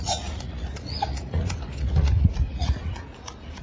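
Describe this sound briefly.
Golden snub-nosed monkey chewing food held to its mouth: irregular crunchy clicks.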